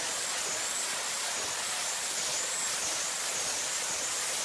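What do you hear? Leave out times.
Nissan Skyline R32 GT-R's twin-turbo straight-six held at high revs with its tyres spinning in a burnout: a loud, unbroken wall of engine and tyre noise with a high wavering whine on top.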